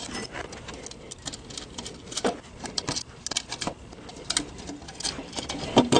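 Stainless steel flat washers and lock nuts being fitted by hand onto a skid plate's mounting studs, making irregular light clicks and ticks as the metal pieces touch.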